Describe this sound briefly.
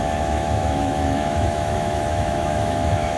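A steady machine hum, several constant tones held at one pitch, over a low rumble that doesn't change.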